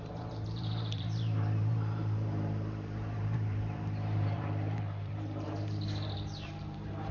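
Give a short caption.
A steady low mechanical drone, like a distant engine, runs throughout.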